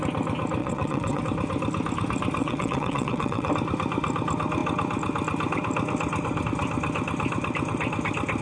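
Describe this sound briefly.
Two-wheel walk-behind hand tractor's single-cylinder diesel engine running steadily under load as it works the mud of a flooded rice paddy.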